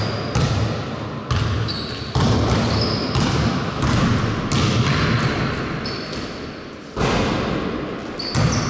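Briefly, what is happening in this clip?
Basketball game on a wooden-sounding gym floor: a ball bouncing in repeated sharp knocks as players dribble, mixed with short high squeaks of shoes on the court and players' voices.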